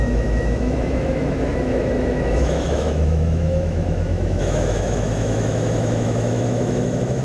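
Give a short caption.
Caterpillar C175-20 V20 diesel in a mining haul truck, run near full throttle as the truck accelerates up through its gears, its pitch dropping back at each upshift.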